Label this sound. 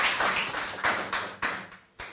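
applause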